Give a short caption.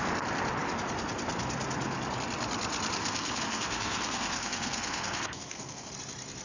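Small electric motor and gearbox of a radio-controlled ornithopter whirring with a fast, even flapping rhythm.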